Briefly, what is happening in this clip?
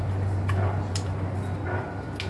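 Cardboard honeycomb core of an IKEA LACK shelf crackling and snapping in short, irregular clicks as it is pressed and folded over by hand, over a low steady hum.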